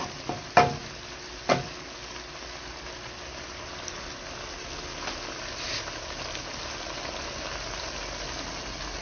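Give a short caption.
Water spinach (kangkong) and pork belly sizzling as they stir-fry in a pan.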